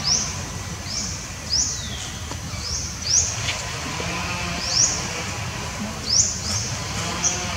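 A bird calling over and over in short, high chirps that slide down in pitch, often in quick pairs, about once a second, over a faint steady insect whine.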